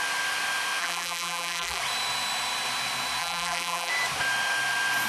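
Creality Ender 3D printer auto-homing: its cooling fans give a steady whirring hiss, while the stepper motors whine in steady tones that shift in pitch as each axis moves in turn, higher for a stretch in the middle.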